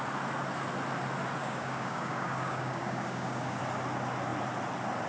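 Steady rushing noise of fast-flowing floodwater mixed with road traffic on the adjacent highway, with a low steady hum through most of it.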